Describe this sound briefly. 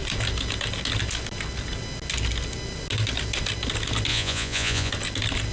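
Typing on a computer keyboard: several bursts of rapid key clicks with short pauses between them.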